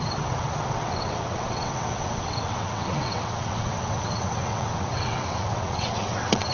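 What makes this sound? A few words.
cricket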